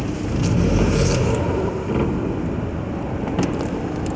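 Low rumble of a car driving, heard from inside the cabin, swelling briefly about a second in.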